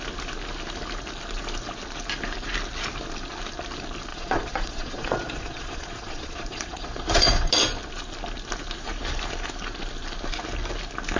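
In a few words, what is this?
stirring pot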